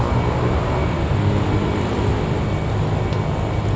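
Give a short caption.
Motor scooters passing close by one after another, their small engines running, over a steady hum of street traffic.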